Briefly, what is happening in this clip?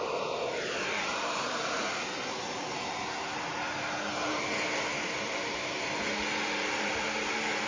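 Hair dryer running steadily, blowing on a chow chow's rain-wet coat to dry it.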